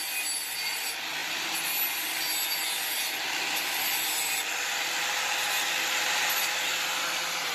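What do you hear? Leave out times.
Angle grinder running steadily, its abrasive disc grinding the cut corners of an aluminium tube round and smooth.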